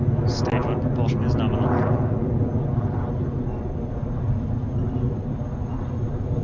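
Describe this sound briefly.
Rocket Lab Electron's first stage, its nine Rutherford engines, at liftoff and climb-out.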